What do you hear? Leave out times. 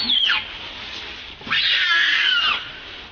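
Young pig-tailed macaque screaming: three long, loud, wavering high-pitched screams with short breaks between them, the screams of an upset, frustrated juvenile.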